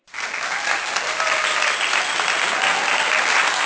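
A loud, steady wash of noise with faint voices through it, cutting in abruptly about a quarter second in after a brief silence.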